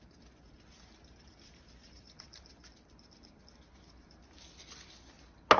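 Onion powder being shaken from a spice jar onto raw chicken breasts: faint, light pattering and ticks. A sharp knock comes near the end.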